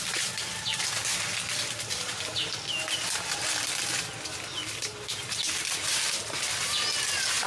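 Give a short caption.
Dry fallen leaves crackling and rustling under feet and hands as people move and pick through leaf litter, in many brief sharp crunches. Short falling bird chirps sound now and then in the background.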